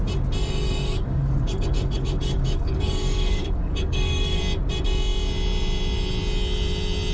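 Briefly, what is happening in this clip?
A car driving at speed on an asphalt highway: a loud, steady low rumble of road and wind noise.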